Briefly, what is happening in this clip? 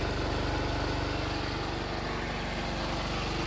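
Single-cylinder air-cooled diesel engine, converted to high-compression wood-gas running, running steadily while driving a generator.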